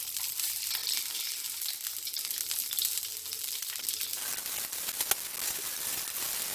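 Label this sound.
frying fish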